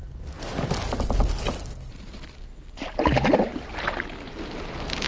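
A small largemouth bass is thrown back into the lake with a splash about three seconds in. Before it there are knocks and rustling from the fish being handled.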